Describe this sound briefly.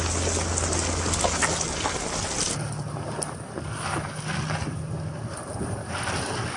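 Nissan Frontier pickup driving slowly over a gravel trail, heard from a camera mounted on its side: a steady low engine drone under the rush of tyres on gravel and wind on the microphone.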